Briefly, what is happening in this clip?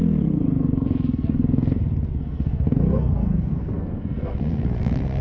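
Dirt bike engine revving up and falling back again and again as it is ridden around a motocross track, heard over rough wind noise on a helmet-mounted microphone.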